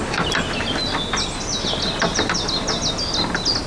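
A songbird singing a fast run of repeated high chirping notes. It is mixed with a few sharp metallic clicks, loudest early on and again about two seconds in, from a spanner gripping a screwdriver shaft as it turns a rusted door-hinge screw.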